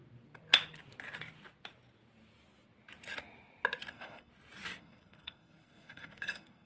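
A steel knife blade scraping and clicking against a stainless steel plate as squares of coconut barfi are pried up and slid off, in short scattered strokes, the sharpest click about half a second in.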